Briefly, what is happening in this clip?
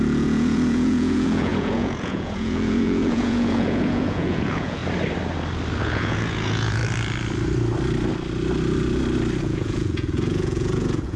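Dinli A450 quad's single-cylinder four-stroke engine running hard under load on a dirt track, revving up and dropping back again and again as the throttle is opened and closed.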